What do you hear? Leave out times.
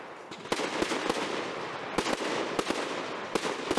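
Aerial fireworks display: rapid bangs of bursting shells over a continuous crackle. The firing comes in waves.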